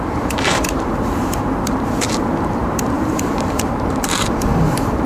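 Boots shuffling and scuffing on a gritty path, with two louder scrapes, one about half a second in and one near the end, and scattered small clicks, over steady outdoor background noise.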